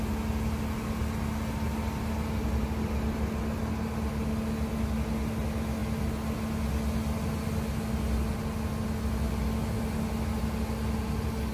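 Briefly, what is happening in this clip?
Hyundai R320LC-9 excavator's Cummins QSC diesel engine running steadily while the boom and bucket move.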